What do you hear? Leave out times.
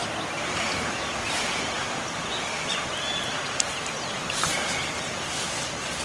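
Outdoor ambience.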